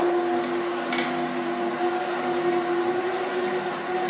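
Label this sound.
room tone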